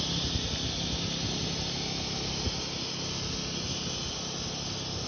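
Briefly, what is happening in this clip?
Electric air pump inflating an inflatable tent, a steady hiss of rushing air over a faint motor hum.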